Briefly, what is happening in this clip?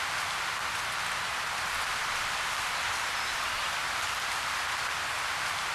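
Steady crackling hiss, even in level throughout, with fine faint ticks scattered through it and no distinct calls or splashes standing out.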